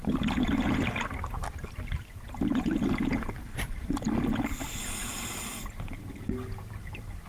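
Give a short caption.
Scuba diver breathing underwater through a regulator, heard from the diver's camera: a short hissing inhalation.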